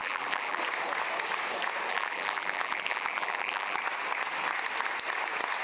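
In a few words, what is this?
audience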